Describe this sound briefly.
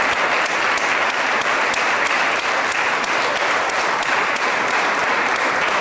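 Audience applauding: a steady, dense patter of many hands clapping, unbroken throughout.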